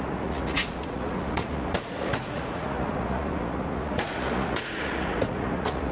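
Plastic retaining clips of a BMW E38 rear door trim panel snapping into the door as the panel is pressed home along its bottom edge: about eight sharp snaps, irregularly spaced, the loudest in the middle.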